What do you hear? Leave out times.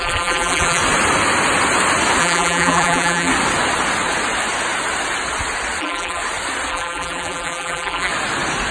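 Gentle surf washing up on a sandy beach.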